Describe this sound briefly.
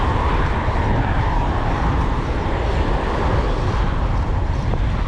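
City traffic heard from a moving bicycle: a steady rumble of cars and road noise, with wind rushing over the microphone from the ride.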